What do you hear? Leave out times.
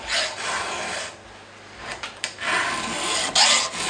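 Round chainsaw file being stroked across the cutters of a saw chain, sharpening it.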